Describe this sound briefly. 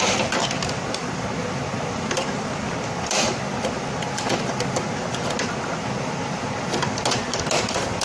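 Irregular plastic clicks and knocks from parts of an opened Epson L565 inkjet printer being handled and fitted back together, over a steady background hiss.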